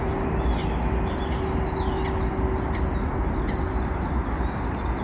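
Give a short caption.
Small birds singing and chirping all around, many short high calls.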